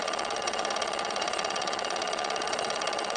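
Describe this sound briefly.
8mm film projector running: a steady mechanical whirr with a constant hum of several fixed tones that does not change.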